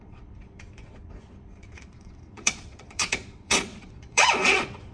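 Nylon cable tie being threaded around a wiring cable and pulled through its locking head: faint ticking, then a few sharp clicks and a longer ratcheting zip near the end as the tie is drawn up, left not fully tight.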